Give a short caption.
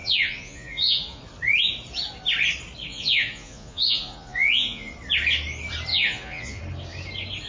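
Red-crested cardinal singing.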